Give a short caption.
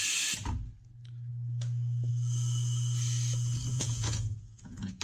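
Pneumatic automated crimp machine cycling.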